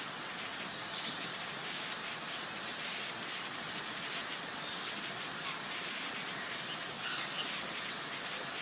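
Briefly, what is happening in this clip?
Outdoor forest ambience.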